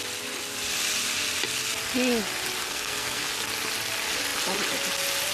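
Spice pastes sizzling in hot mustard oil in a pan while being stirred, a steady frying hiss. There is a single sharp tap of the utensil on the pan about one and a half seconds in.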